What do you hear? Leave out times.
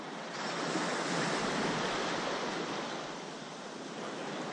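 Shallow ocean surf washing and breaking close by, swelling and easing.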